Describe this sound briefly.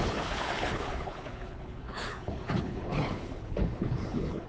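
A person jumps off a boat's bow into a lake: a few knocks on the boat.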